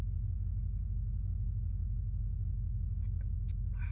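Steady low rumble of the van's engine idling, heard from inside the cabin. A few short clicks sound near the end.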